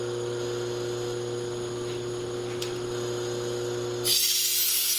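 Bridgeport milling machine running with a steady hum and a few constant whining tones. About four seconds in, a loud burst of compressed-air hiss starts, blowing the metal chips out of the freshly milled groove.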